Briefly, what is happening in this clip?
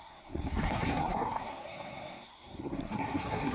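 Scuba diver breathing through a regulator underwater.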